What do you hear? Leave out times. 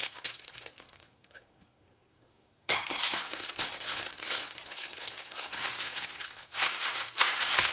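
Baking paper crinkling and rustling as a slab of oat-and-nut granola-bar dough is pressed out on it by hand.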